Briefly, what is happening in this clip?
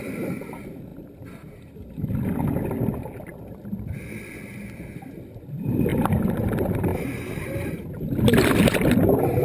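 Scuba regulator breathing heard underwater.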